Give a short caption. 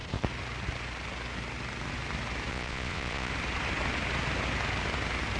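Steady hiss over a low hum.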